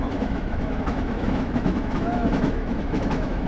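Passenger train running, heard from inside the carriage: a steady low rumble with scattered clicks and knocks, and a faint short squeak about halfway through.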